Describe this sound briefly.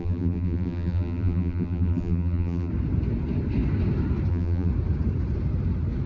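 Steady low rumbling noise, even throughout with no distinct events, of the kind left by wind on the microphone or distant traffic.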